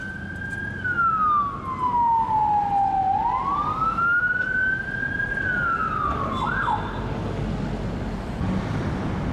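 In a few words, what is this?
police siren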